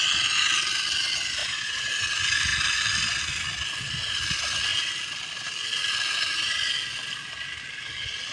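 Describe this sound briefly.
Battery-powered 12-volt fertilizer spreader running, its small motor spinning out nitrogen fertilizer with a steady whirring hiss. Irregular low thumps sit underneath.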